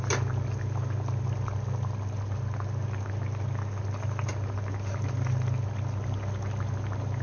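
Egg and potato curry gravy simmering in a pan, bubbling with many small pops over a steady low hum. The curry is nearly done.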